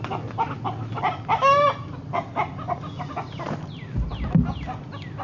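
Backyard chickens clucking in short repeated notes, with one louder squawk a little under two seconds in. A single sharp thump comes near the end.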